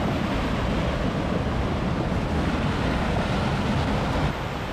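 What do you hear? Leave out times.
Fast-flowing river rushing over rocks in white-water rapids, running high after heavy rain, a steady rush of water with some low wind rumble on the microphone.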